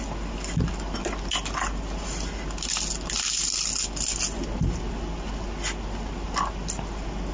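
Cooked brown crab being picked apart by hand: faint cracks and clicks of shell, with a brief crackling tear about three seconds in as meat is pulled from the shell. Two soft low thumps, a few seconds apart.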